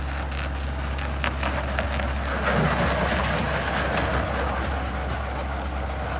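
Takeuchi TL130 compact track loader's diesel engine running steadily with a low drone as the machine drives across packed snow under load, with scattered clicks from the machine and its tracks.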